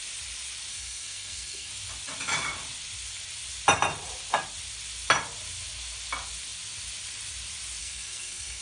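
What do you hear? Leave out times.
Food sizzling steadily in hot frying pans.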